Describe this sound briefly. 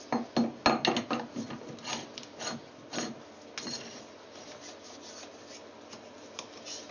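Cast iron lathe back plate being handled and seated on the lathe's L00 spindle nose: irregular metal clunks and knocks.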